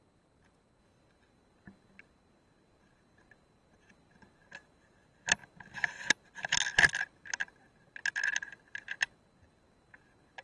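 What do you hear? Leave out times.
Handling noise picked up by the rifle-mounted scope's own microphone.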